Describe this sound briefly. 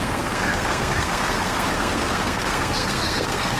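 Light rain falling steadily on grass: an even hiss with scattered small drop ticks.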